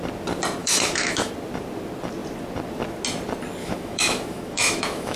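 A spoon scraping and knocking against a bowl as sweet corn is spooned out onto a baking tray: a few short scrapes about a second in, and several more over the last two seconds.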